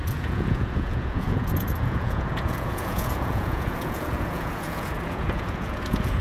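Steady wind rush on the microphone and rolling noise from a moving bicycle, with faint light clicks and rattles.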